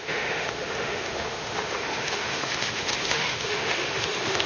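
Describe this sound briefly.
Mountain bike tyres crunching and crackling over a stony dirt track as riders roll past, with scattered sharp clicks of stones and gravel.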